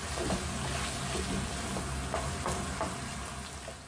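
Minced chicken cooking in its own released water in a nonstick frying pan, with a wooden spatula scraping and knocking against the pan several times over a steady low hum. The sound cuts off abruptly near the end.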